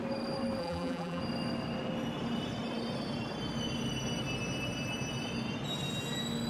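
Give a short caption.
Korail electric commuter train braking to a stop at the platform.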